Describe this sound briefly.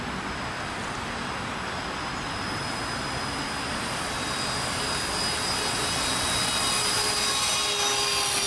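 Motors and propellers of an RC VTOL flying wing.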